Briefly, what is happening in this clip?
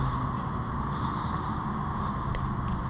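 Steady background rumble of road traffic.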